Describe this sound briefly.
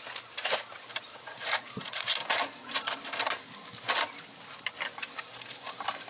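Packing tape and plastic wrapping being peeled and pulled out of a new HP Envy 7155 printer, with irregular crinkling, rustling and sharp clicks and knocks as its plastic lid and body are handled.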